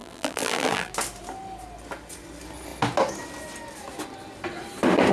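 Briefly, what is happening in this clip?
Knocks and scrapes of a small plastic CRT television cabinet being handled and tipped over.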